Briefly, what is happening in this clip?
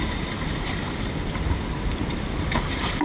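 Small fishing boat at sea.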